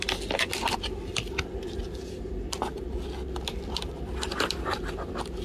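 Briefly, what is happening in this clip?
Fingers pressing and rubbing on the clear plastic holder of a silver bar, giving a run of small crackles and clicks in two bouts.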